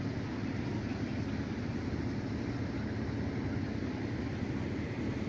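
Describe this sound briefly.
Fire truck's diesel engine running with a loud, steady low rumble.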